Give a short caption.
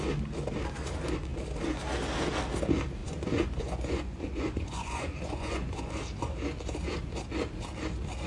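A person chewing and crunching mouthfuls of freezer frost, with a metal spoon scraping and scooping the frost in a glass dish. A dense crackle of small crunches runs throughout, with a few sharper clicks.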